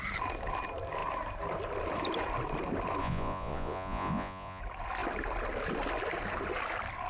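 A hooked crappie splashing at the water surface as it is played on a bent jigging pole, a run of small irregular splashes and gurgles.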